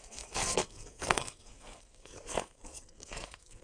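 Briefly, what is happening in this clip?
Close-miked crunching and chewing of hard, frosty pink freezer ice: a dense, continuous run of sharp crackles as chunks are bitten off and ground between the teeth.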